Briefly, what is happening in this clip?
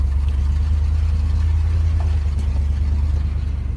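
Car or truck engine and road rumble heard from inside the cab while driving, a steady low drone with a few light rattles.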